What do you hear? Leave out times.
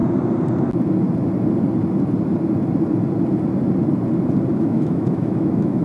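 Steady cabin noise inside a jet airliner: an even, low rushing sound that holds unchanged throughout.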